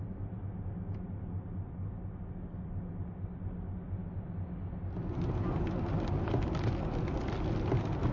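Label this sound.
car interior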